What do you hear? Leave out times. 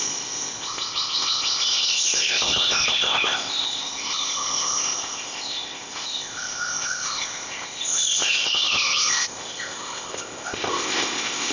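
Tropical forest ambience: a steady high insect drone under many short bird chirps and calls.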